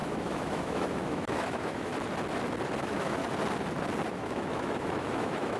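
Steady rush of wind buffeting the microphone held out of a moving passenger train's window, over the train's running noise on the rails.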